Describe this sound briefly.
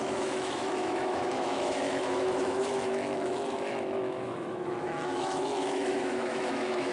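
Stock race cars' engines running in a pack around an oval track.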